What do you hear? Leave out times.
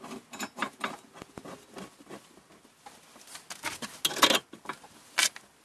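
Gloved hands handling the steel square-tube frame of a homemade lathe: faint scattered clicks, taps and scrapes of metal parts.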